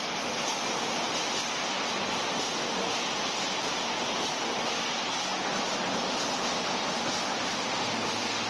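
Steady, loud rushing noise of factory machinery running, without distinct cuts or knocks.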